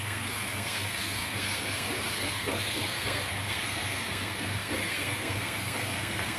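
Beef rib pieces sizzling steadily on a hot ridged grill pan, over a steady low hum.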